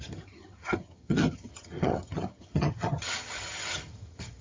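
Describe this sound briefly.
Workshop handling noises from a wooden dresser carcass being unscrewed and moved about on a workbench: a series of sharp wooden knocks and clicks with scraping.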